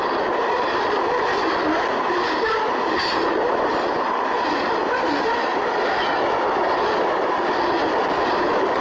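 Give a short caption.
Covered hopper cars of a fast BNSF grain train passing close by: a loud, steady rush of steel wheels on the rails, with clicks of the wheels over the track.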